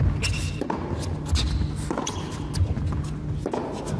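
Tennis ball struck by rackets in a baseline rally: three sharp hits about a second and a half apart, with players' shoes scuffing on the hard court between them.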